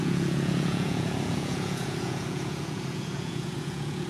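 A motor engine running steadily nearby, a low even hum that is a little louder in the first half.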